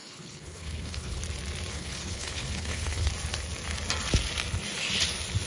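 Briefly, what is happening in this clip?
Asparagus, sliced vegetables and a New York strip steak sizzling on the hot griddle top of a Breeo wood-fired fire pit.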